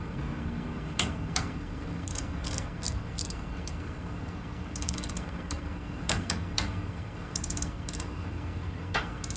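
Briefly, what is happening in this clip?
Socket wrench ratcheting in short runs of rapid clicks, several times over, as the head bolts of a General Pump pressure-washer pump are tightened down. A low steady hum runs underneath.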